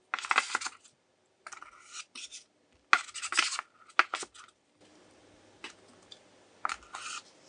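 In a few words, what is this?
dough scraping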